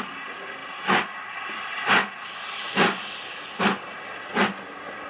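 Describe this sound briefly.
Steam locomotive getting a passenger train under way.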